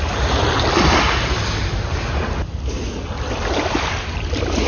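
Small waves lapping and washing over a pebble beach, with a swell of wash about a second in. Wind buffets the microphone with a low rumble.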